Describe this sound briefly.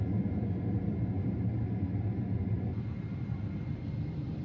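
Steady low rumble of a moving vehicle.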